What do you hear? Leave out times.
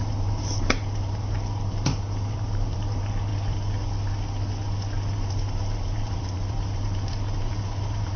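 Thick tomato curry gravy simmering in a pan.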